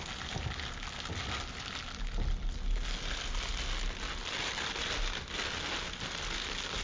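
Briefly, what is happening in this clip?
Thin plastic freezer bag crinkling and rustling as hands scoop marinated shrimp from a metal bowl into it and handle the filled bag.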